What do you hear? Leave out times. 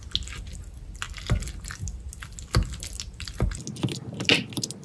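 Metal fork tapping and scraping in a glass bowl while mashing avocado with mayonnaise.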